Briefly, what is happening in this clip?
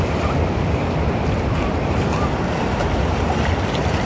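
Shallow river water rushing steadily over a rock ledge, an even hiss.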